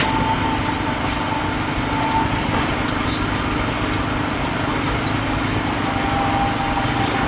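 A steady low mechanical hum over a constant wash of city street noise, with a faint thin whine now and then.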